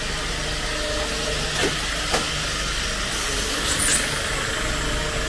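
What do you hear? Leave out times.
Road traffic.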